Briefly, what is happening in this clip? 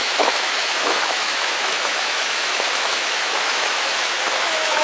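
Rain falling on rainforest foliage: a steady hiss with single drops striking the leaves now and then.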